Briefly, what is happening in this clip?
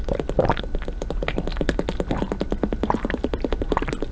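Water bubbling and fizzing: a dense, irregular run of small pops and clicks.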